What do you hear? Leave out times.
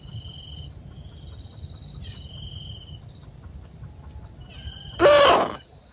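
Red junglefowl (wild chickens) calling.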